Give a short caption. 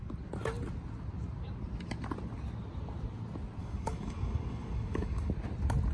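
Tennis rally: a ball struck back and forth by rackets.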